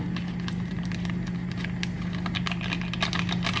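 Paper sachet of baking powder being shaken and flicked over a mixing bowl: a quick run of light taps and paper crinkles, thickest in the second half, over a steady low hum.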